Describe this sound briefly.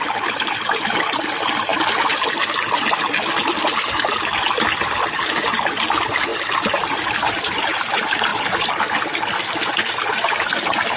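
Water from a hose spraying onto a water buffalo's wet hide: a steady rush of splashing water, dotted with many small droplet hits.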